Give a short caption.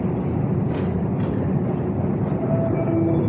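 Steady low rumble of a long metro escalator running.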